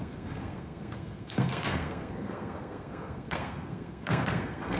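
Footsteps on old wooden floorboards: four hollow knocks, two close together, then one more and another a little later.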